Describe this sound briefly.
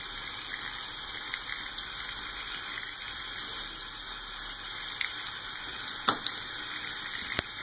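A thin stream of tap water running steadily from a bathroom faucet into the sink drain.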